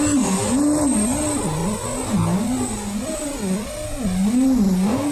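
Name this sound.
tone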